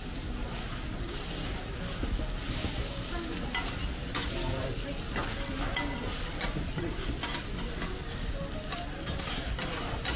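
Okonomiyaki sizzling steadily on a hot iron griddle, with metal spatulas scraping the plate and clicking against it several times through the middle.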